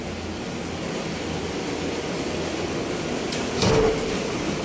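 Steady hum of air conditioning, with one short, loud thump about four seconds in.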